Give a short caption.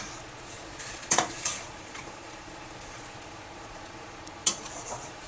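Chicken pieces with ginger-garlic paste sizzling in oil in a stainless steel pan while a perforated metal spoon stirs them, scraping and clinking against the pan in irregular strokes.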